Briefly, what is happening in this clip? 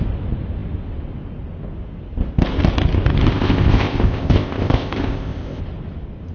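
Airstrike explosions heard across a city: a heavy blast with sharp cracks and a long rumble.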